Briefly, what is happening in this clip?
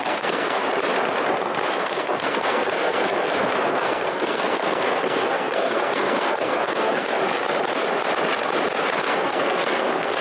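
Fireworks display.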